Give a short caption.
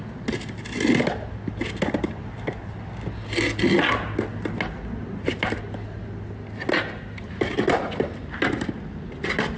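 Skateboard knocking and scraping on concrete steps as the board is rocked on the step edge: a string of sharp, irregular clacks.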